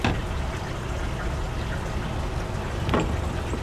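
Plastic squeeze bottle of crema being squeezed over a bowl of chili, with two short squirts or sputters, about a third of a second in and about three seconds in, over a steady low background rumble.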